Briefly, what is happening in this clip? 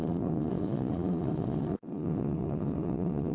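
Steady roar of engine and airflow noise inside the cabin of an Airbus A320-family airliner in flight.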